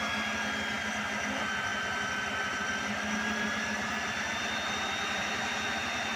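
Rig-mounted electric diamond core drill running steadily as its water-fed core bit cuts into reinforced concrete, a constant motor whine whose high pitch wavers slightly.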